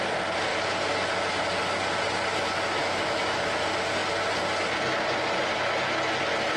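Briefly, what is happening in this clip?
Geared-head metal lathe running at a steady speed, its motor and headstock gears giving a constant mechanical whirr.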